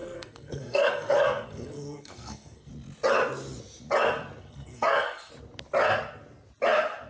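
English bulldog play-barking while tugging on a sock: seven short barks, two in quick succession about half a second in, then after a pause about one a second, with low growling between them.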